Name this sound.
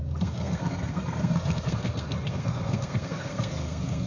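water pump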